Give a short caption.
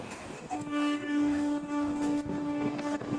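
Train horn sounding two long blasts at one steady pitch.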